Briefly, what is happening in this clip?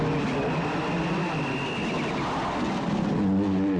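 Ford Focus WRC rally car's turbocharged four-cylinder engine running hard through a corner.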